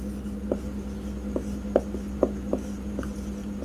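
Dry-erase marker writing on a whiteboard: a series of short, separate squeaks and taps of the tip as letters are drawn. A steady low hum runs underneath.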